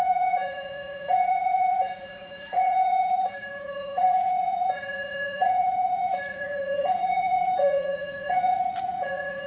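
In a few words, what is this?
level crossing alarm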